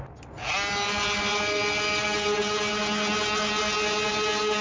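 Handheld electric detail sander starts up about half a second in and runs steadily as its 80-grit pad sands painted wood.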